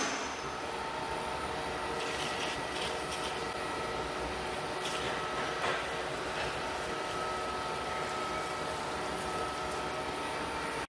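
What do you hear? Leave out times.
CNC lathe turning a large metal workpiece: a steady machine hum with several held tones.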